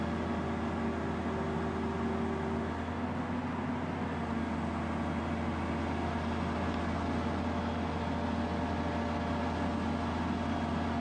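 Tracked excavator's diesel engine running steadily while it swings a felled tree trunk on a chain, with a low hum under a set of steady engine tones that shift slightly about two and a half seconds in.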